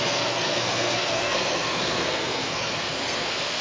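Hot oil sizzling steadily in a pan while a batch of fried mushrooms cooks.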